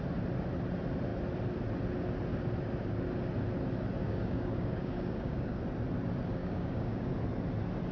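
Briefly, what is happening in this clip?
Steady low machinery hum of a ro-pax ferry's engines and ventilation while manoeuvring alongside the quay, mixed with a constant rushing noise. The hum tones fade in and out a few times.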